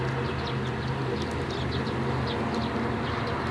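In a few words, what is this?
birds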